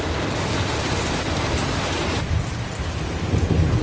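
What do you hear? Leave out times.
Steady rain hissing.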